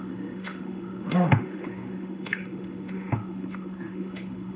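Close-miked mouth sounds of a person eating fried chicken nuggets: wet chewing with a scattering of sharp lip smacks and clicks.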